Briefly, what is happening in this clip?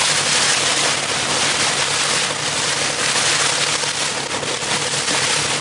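Motorboat engine running steadily as the boat moves under way, with a rushing noise of wind and water over it.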